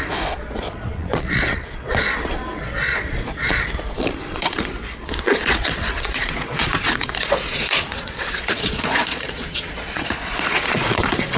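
Paper tear strip being ripped off a cardboard Apple Watch box, with the card and paper handled as the box is opened: irregular sharp tearing crackles and clicks.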